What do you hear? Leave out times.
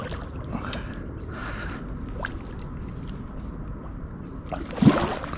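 Water splashing and sloshing in irregular bursts.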